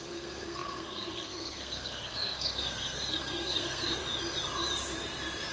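Forest birdsong: a bird twitters in a quick run of high chirps for about four seconds, over a steady background of outdoor ambience.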